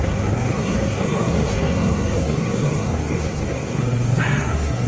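An engine running steadily: a low, even hum, with a brief noise about four and a half seconds in.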